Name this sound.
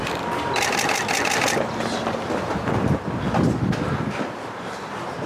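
camera shutter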